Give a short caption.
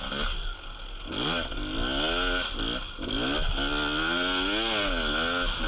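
Enduro motorcycle engine revving up and down again and again as the bike is ridden through loose, rutted sand, heard from an onboard camera with wind rumble and knocks from the bumps.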